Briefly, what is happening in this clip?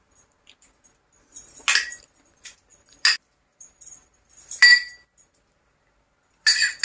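Metal spoon clinking against a ceramic mug and a glass baking dish as tomato sauce is spooned out.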